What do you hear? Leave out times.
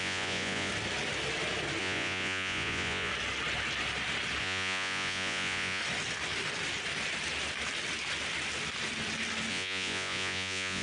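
Rain falling steadily on a wet paved street.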